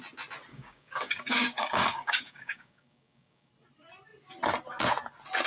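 A few brief knocks, clicks and rustles of objects being handled and set down on a desk, with a silent stretch midway and two sharper clicks near the end.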